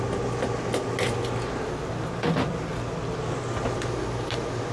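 A few light taps and knocks from hands working tape along the edge of the RV skylight frame, the loudest a quick double knock about two and a half seconds in, over a low steady hum.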